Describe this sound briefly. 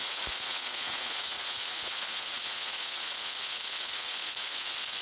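Yeswelder Mig-205DS MIG welder running a vertical bead on quarter-inch steel at 140 amps and 19.1 volts with 75/25 argon-CO2 shielding gas.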